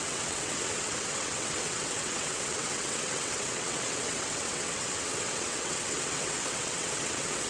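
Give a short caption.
Waterfall falling into a small plunge pool: a steady, unbroken rush of water that does not change.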